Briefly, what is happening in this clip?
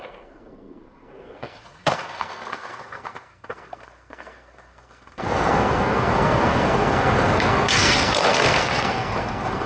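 Skateboard on concrete.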